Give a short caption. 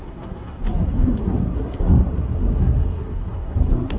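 Wood fire burning in a fireplace.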